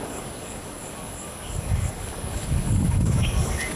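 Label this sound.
insect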